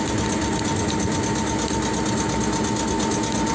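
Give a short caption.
Air compressor of a Polish EN71 electric multiple unit running steadily: an even, rapid mechanical beat with a thin steady whine over it.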